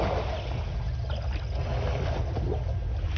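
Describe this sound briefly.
African elephants splashing and sloshing water in a waterhole as a calf swims and wallows among the adults.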